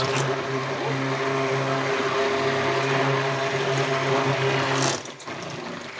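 Electric stick blender running at its lowest speed in a bowl of oils and lye solution, mixing the soap batter toward trace: a steady motor hum that grows quieter about five and a half seconds in.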